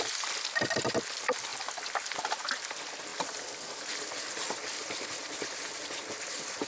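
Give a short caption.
Frying pan of browned minced meat sizzling loudly as canned tomatoes and cream go in. The hiss starts suddenly and slowly dies down.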